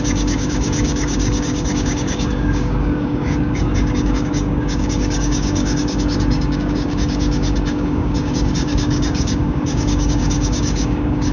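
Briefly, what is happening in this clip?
A felt-tip marker scratching on paper in quick back-and-forth strokes as an area is coloured in, over a steady low hum.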